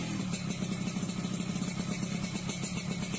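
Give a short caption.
Yamaha RX-King's two-stroke single-cylinder engine blipped repeatedly through an aftermarket Phyton chrome expansion-chamber exhaust.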